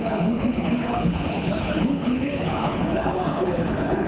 Istanbul, Besşiktaş, football fans watching the derby
Live broadcast of the football derby between Beşiktaş (this part of the city) and Fenerbahçe (other side of the Bophorus, Kadıköy). These locals support their team from this backyard, discussing a yellow card against Beşiktaş with the arbitrary on the tv screen.